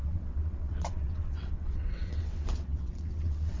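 A few faint light clicks and taps of sewing needles being put away by hand, over a steady low hum.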